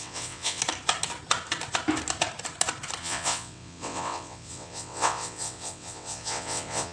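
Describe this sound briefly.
Plastic power-strip extension board being handled and opened: irregular clicks, taps and scrapes of the plastic housing.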